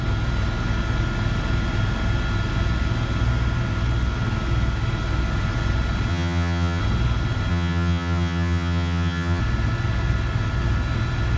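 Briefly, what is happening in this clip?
Helicopter rotor and engine heard from inside the cabin: a steady low throb with a constant high whine over it.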